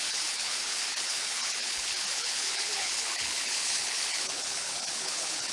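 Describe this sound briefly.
Stone Mountain Falls, a waterfall sliding down a steep granite rock face, giving a steady, loud hiss of rushing water.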